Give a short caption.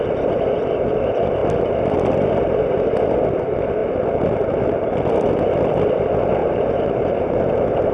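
Aprilia SportCity scooter on the move, heard from a dashcam mounted on it: a steady blend of engine and wind noise.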